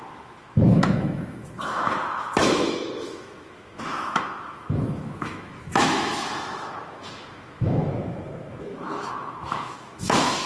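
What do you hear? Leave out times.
Tennis balls struck with a racket on backhand strokes and bouncing on the court.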